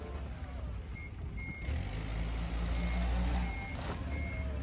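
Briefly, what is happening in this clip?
Propane-fuelled Toyota forklift's engine running as it is driven.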